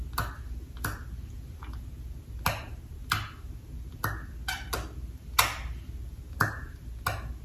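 Small silicone facial cup popping on and off the skin around the eye, a soft click each time the suction grabs or breaks, about one to two a second, some with a short falling squeak.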